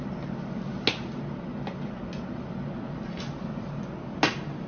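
Metal fork and spoon clinking against a plate while cutting chicken: a few sharp clinks, the loudest about a second in and near the end, over a steady low hum.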